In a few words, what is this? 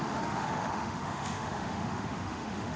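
ambient noise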